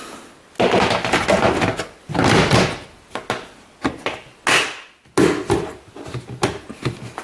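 Lid of a plastic storage-bin sandblasting cabinet being set in place and its clip latches snapped shut: a run of plastic thunks and clicks, with one sharp snap about four and a half seconds in.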